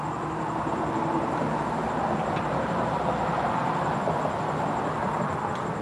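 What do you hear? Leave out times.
Distant vehicle noise at night.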